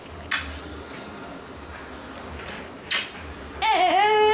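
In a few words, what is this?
baby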